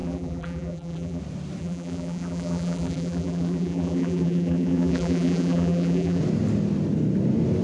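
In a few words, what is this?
rumble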